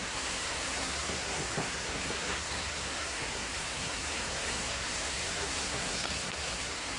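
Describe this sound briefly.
Heavy rain falling steadily, an even hiss, with a low rumble of wind underneath and a few faint drip ticks.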